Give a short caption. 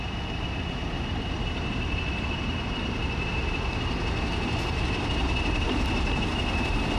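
English Electric Class 40 diesel locomotive D345.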